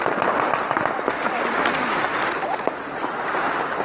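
Paintball markers firing: a rapid, irregular string of sharp pops for about the first second, then a single pop about three seconds in.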